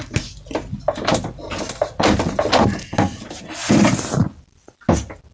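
Irregular knocks, clicks and rustling as a cable is pulled through by hand, rubbing and knocking against the cabinet woodwork and engine compartment; the sharpest knocks come about two seconds in.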